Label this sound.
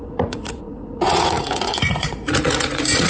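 dog food bowl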